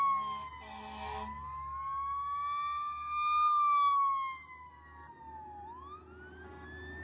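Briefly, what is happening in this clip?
Several emergency-vehicle sirens sounding at once from passing fire engines and police vehicles: overlapping wails and a fast yelp, broken up by repeated air-horn blasts.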